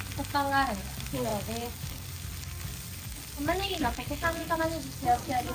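Lamb slices and vegetables sizzling steadily on a hot cast-iron Genghis Khan grill, with snatches of people talking over it a few times.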